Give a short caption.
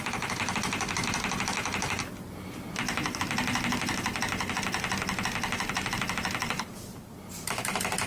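Fast typing on a Razer BlackWidow mechanical keyboard with Kailh-made Razer Orange switches, a dense patter of keystrokes.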